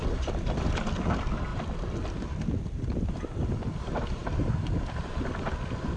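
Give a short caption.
Wind rushing over the microphone and tyres rolling fast on a dirt forest trail during an e-mountain-bike descent, with a constant run of small rattles and knocks from the bike over bumps, roots and stones.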